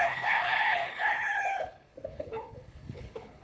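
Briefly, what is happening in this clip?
A rooster crowing.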